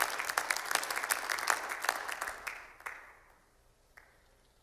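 Audience applauding, the clapping thinning and dying away about three seconds in, with a last lone clap a second later.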